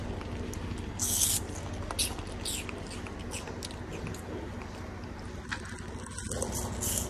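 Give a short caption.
Baby macaque eating soft fruit: scattered wet mouth clicks and smacks from biting and chewing, over a steady low hum.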